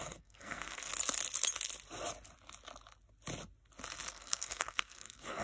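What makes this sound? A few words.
slime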